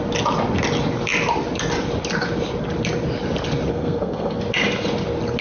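A person chewing food with open-mouthed, wet lip-smacking: faint short smacks and clicks every half second or so, a quiet pause midway, then two sharper clicks near the end.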